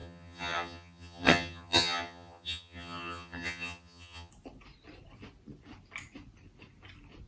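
A person chewing a big mouthful of Cap'n Crunch's Crunch Berries cereal soaked in milk, with irregular small crunches. Two sharper, louder clicks come about one and a half seconds in.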